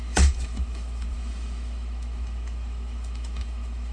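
A single sharp knock about half a second in, followed by a few faint clicks like keyboard or mouse taps, over a steady low electrical hum.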